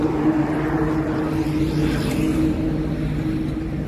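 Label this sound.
traffic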